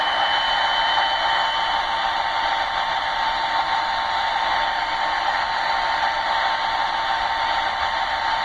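Oskar H0 model of the FS D443 diesel locomotive playing its sampled diesel engine sound from its sound decoder, heard through the model's small speaker as a steady, thin drone with no deep bass and a faint steady tone.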